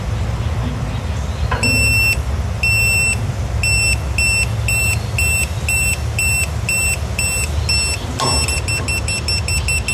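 Handheld combustible gas leak detector beeping as it senses natural gas from an open, unlit grill burner. The high beep starts about one and a half seconds in at about one a second, quickens to two a second, and after a sharp click near the end turns into rapid beeping of several a second, the quickening marking a rising gas concentration at the probe.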